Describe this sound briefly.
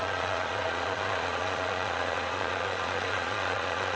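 Metal-working lathe running at a steady speed, its four-jaw chuck spinning, with an even motor and drive hum that holds unchanged throughout.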